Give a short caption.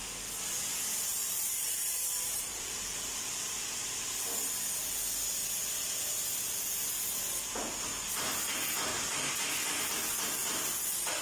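Metal-shop noise: a steady high hiss that switches on and off in stretches.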